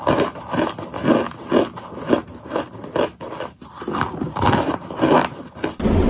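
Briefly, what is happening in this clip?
Fingers crushing and scraping a white chalky chunk against the rim of a container, giving many sharp crunchy crackles.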